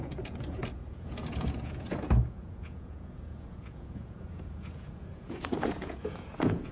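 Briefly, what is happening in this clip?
A wooden desk drawer sliding and a book being handled.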